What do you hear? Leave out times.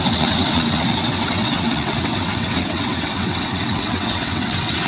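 Yanmar AW70GV crawler combine harvester running steadily under load as it cuts and threshes rice: a continuous mechanical din of engine, cutter, threshing drum and tracks, with a faint high whine.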